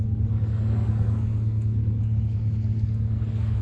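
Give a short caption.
Steady low engine drone over the wash of small waves and wind on the microphone.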